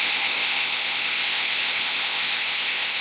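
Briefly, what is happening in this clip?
Band sawmill running, its blade cutting lengthwise through mahogany: a loud, steady machine noise with a strong high-pitched whine.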